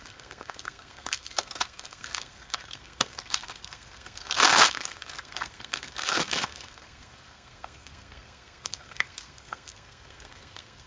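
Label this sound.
plastic bag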